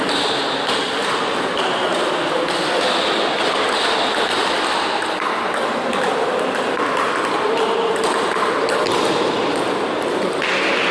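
Table tennis rally: the plastic ball clicking sharply off the bats and the table, about one hit a second, over steady background noise.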